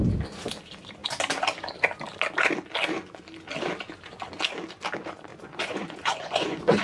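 A goat crunching crisp, cone-shaped corn chips bitten off a person's fingertips: rapid, irregular crisp crunches.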